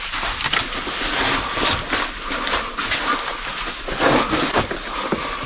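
Scattered scuffs, scrapes and small knocks of a person climbing down rock.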